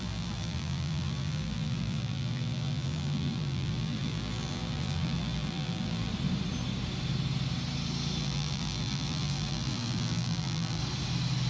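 A steady low motor hum with no change in pitch. A faint high-pitched hiss joins it about two-thirds of the way through.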